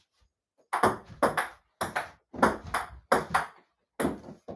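Table tennis rally on a mini table: a quick run of about a dozen sharp clicks of the ball off paddles and tabletop, roughly three a second, starting about half a second in. A few fainter taps follow near the end.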